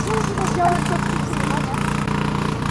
Roboty drogowe przed szkołą nr. 25
Gdańsk, Poland, 5 May 2015, 10:30